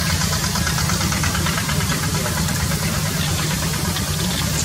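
A steady low rumble, like an engine idling, with faint, rapid high chirping above it.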